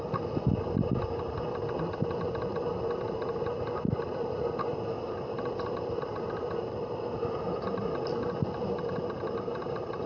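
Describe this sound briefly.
A steady background hum with a few soft low thumps scattered through it.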